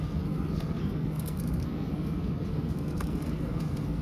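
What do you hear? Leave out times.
Cabin noise of an Airbus A321-211 during departure, heard from a window seat: its CFM56 turbofan engines and airflow making a steady, dense rumble with a constant low hum.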